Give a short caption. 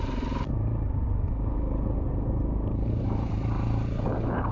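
Dirt bike engine running steadily while riding a rough track, its pitch shifting a little with the throttle, with occasional knocks from the bike over stones. Wind rushes across the microphone several times, each rush starting and stopping abruptly.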